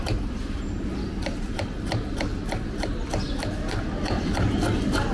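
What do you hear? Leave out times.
Kitchen knife chopping a cucumber on a wooden cutting board.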